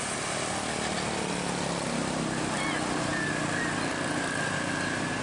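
Tour bus engine running as the bus drives away along the road, over steady traffic noise. A faint, thin steady tone comes in about halfway through.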